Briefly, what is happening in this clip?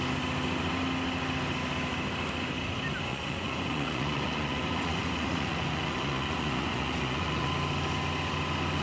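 Radio-controlled model trucks running, a steady engine-like drone that shifts in pitch now and then.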